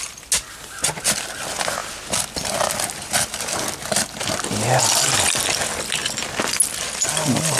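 Hand digging through the dirt and debris of an old bottle dump, with scattered clinks and knocks of glass bottles and shards shifting against each other.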